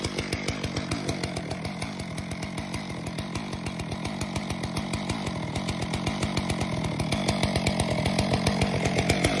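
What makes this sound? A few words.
chainsaw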